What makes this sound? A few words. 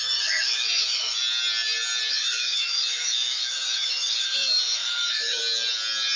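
grinder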